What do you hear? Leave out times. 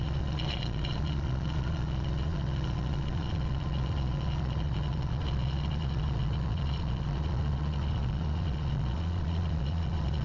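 Touring motorcycle under way, its engine drone mixed with wind rush on the microphone.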